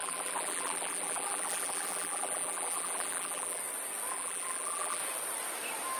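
Outdoor ambience: a steady high-pitched insect drone over a constant rushing noise, with a few faint, thin whistled notes.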